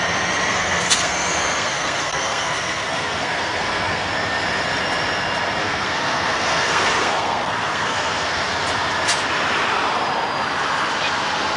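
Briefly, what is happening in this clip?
Diesel locomotives running and moving slowly through a rail yard: a steady engine rumble.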